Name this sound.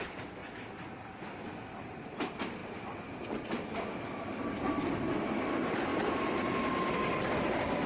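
electric train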